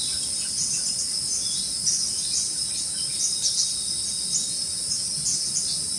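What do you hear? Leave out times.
A steady high-pitched drone of forest insects.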